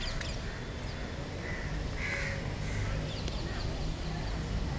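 Crows cawing a couple of times, with a few short high bird chirps, over a steady low outdoor rumble.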